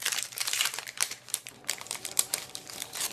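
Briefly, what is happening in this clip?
Foil wrapper of a Magic.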